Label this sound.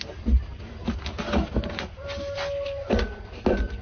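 plastic drum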